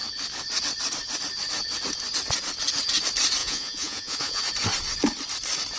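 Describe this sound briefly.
A kitchen knife sawing and scraping through the hard, papery crust of a termite nest, with irregular crunches and knocks as the slice is cut free. A steady high drone of night insects runs underneath.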